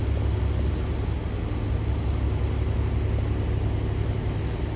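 Steady low rumble of a car ferry under way, its engines running with a faint steady hum over rushing wind and water noise on the open deck.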